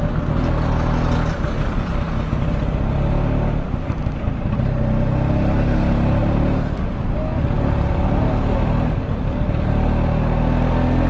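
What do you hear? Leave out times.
Vespa-style scooter engine running at low speed in slow, heavy traffic, over the steady noise of the cars and trucks around it.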